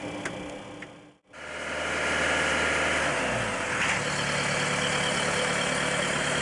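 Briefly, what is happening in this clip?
Steady machinery noise in a Boeing 727 cockpit.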